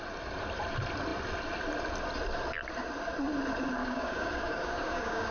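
Underwater pool sound picked up by a submerged camera: a steady, muffled rush of water, with a few short low hums in the second half.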